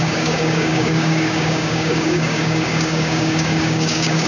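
A steady low mechanical hum, even in pitch and level, with a few faint clicks about two-thirds of the way through.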